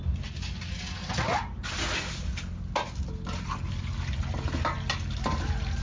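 Freshwater snails being washed by hand in a stainless steel basin: water swishing, and the shells clattering and clicking sharply against each other and the metal bowl a few times. Tap water runs over the snails in a woven basket in the second half.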